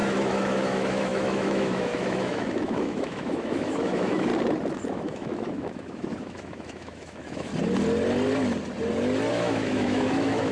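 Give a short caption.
Turbocharged engine of a Polaris RZR Turbo S side-by-side under hard acceleration on a dirt track.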